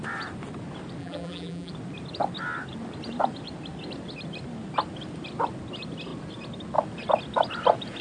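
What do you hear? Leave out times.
A hen clucking in short repeated notes to her chicks, over the chicks' thin, high peeping.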